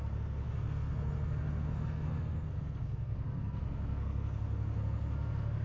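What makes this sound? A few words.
truck engine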